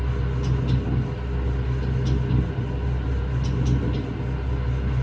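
Electric mixers running in the background, churning a batch of bath bomb mixture: a steady low motor hum with a constant whine above it. A few faint light clicks sound over the hum.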